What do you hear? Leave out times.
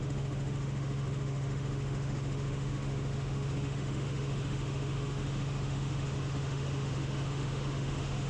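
Helicopter in flight heard from inside the cabin: a loud, steady drone of engine and rotors with a strong low hum.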